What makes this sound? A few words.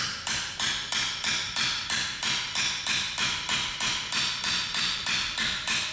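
hammering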